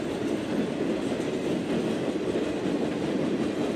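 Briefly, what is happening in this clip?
Norfolk Southern freight locomotive's air horn sounding four long blasts as the train approaches.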